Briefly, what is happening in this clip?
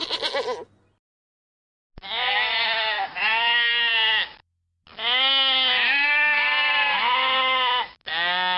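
Markhor (wild goat) bleating.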